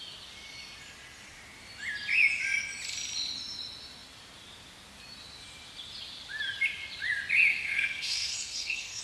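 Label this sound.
bird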